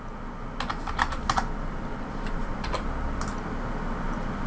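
Computer keyboard keys tapped a handful of times with pauses between, as dimension values are typed in, over a low steady hum.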